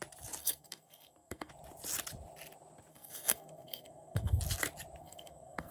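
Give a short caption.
Plastic mould trays and soft clay being handled: irregular sharp clicks and crackles as the trays are flexed.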